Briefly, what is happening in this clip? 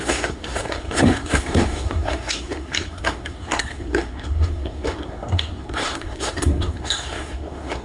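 Close-miked eating: chopsticks clicking and scraping against a ceramic bowl while a mouthful of braised pork ribs, rice and greens is chewed. The clicks are short and irregular and keep coming throughout.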